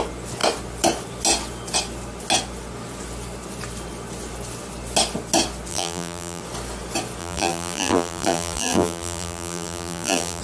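A utensil stirring a thick rice-and-veggie-sausage boudin mixture in a bowl, clinking and scraping against the bowl in irregular clusters, with a pause of a couple of seconds around two and a half seconds in.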